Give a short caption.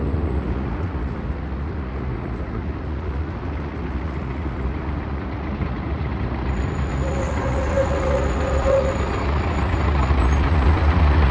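Road traffic passing close by.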